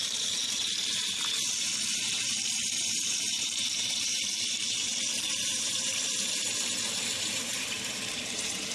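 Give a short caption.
Tap water running in a steady stream into a stainless steel pot of chicken skins, filling the pot.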